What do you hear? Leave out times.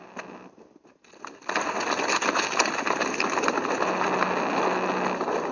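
Soundtrack of a CGI horror short playing through a phone.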